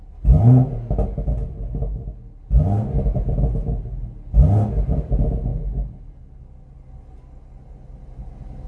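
BMW M140i's 3.0-litre turbocharged straight-six on its stock exhaust, heard at the tailpipes, revved three times in quick succession, each rev climbing and falling back. About five and a half seconds in it settles to a steady idle.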